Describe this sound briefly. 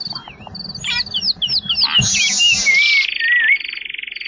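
Insect chirping.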